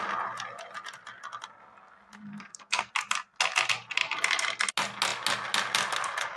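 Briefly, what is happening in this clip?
Balls rolling around a plastic spiral-funnel marble run and clattering as they drop through the centre hole into the base.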